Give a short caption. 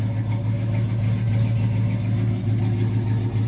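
1969 Dodge Super Bee's 383 big-block V8 idling steadily through its dual exhaust.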